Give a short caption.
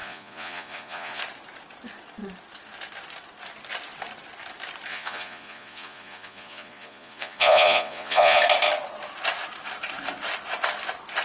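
Thin plastic orchid pot crinkling and crackling as it is squeezed by hand to loosen the roots from it.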